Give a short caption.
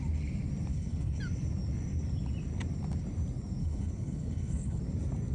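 Baby macaque calling for its mother.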